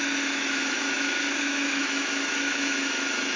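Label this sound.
core drill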